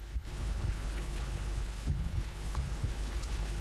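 Steady rushing hiss with a low hum underneath, growing gradually louder, with no voice in it.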